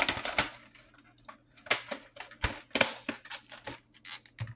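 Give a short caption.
VHS cassette and plastic case being handled.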